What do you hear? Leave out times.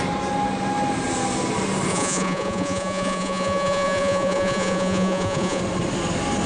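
Comeng suburban electric multiple unit running slowly past close by: steady rumble of the wheels on the rails with the motor whine drifting in pitch.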